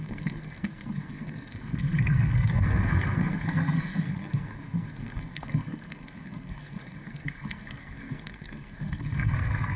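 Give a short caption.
Scuba diver's regulator underwater.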